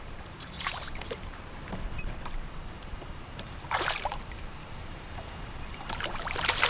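A largemouth bass being fought on a bent fishing rod beside a bass boat. A steady low rumble runs underneath, with short noisy bursts about half a second in and past the middle, and a longer, louder burst near the end as the fish comes up close to the boat.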